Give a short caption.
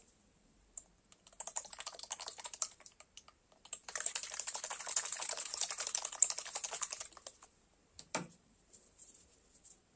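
Close-up handling of skincare things: two stretches of dense crackly rustling.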